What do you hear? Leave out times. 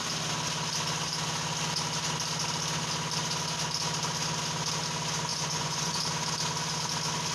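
A machine running loudly and steadily: a constant hum with a strong hiss above it.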